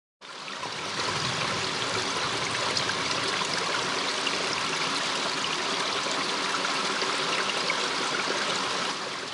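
River water running over rocky shoals, a steady rushing that fades in just after the start and fades out near the end.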